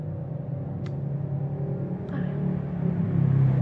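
A low engine hum, as of a motor vehicle, growing steadily louder, with a faint click about a second in.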